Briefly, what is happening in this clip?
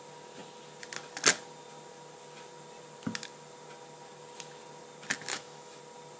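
Irregular light taps and clicks as cherry tomatoes are pulled from the vine and set down on a wooden cutting board.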